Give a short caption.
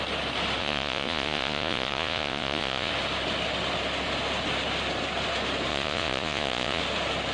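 A tube well's outlet pipe gushing a thick stream of muddy water into a concrete tank, splashing steadily, with an engine running underneath to drive the pump.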